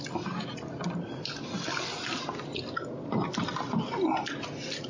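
Wet eating sounds of acorn jelly being chewed and slurped, with short sharp clicks of chopsticks against a bowl, the loudest a little over halfway through.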